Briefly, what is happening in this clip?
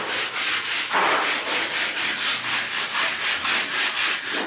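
A mason's hand tool rubbing and scraping over fresh cement render in quick, regular strokes.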